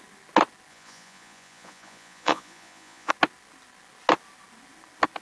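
About eight sharp computer mouse clicks, spaced irregularly, some in quick pairs, with near silence between them.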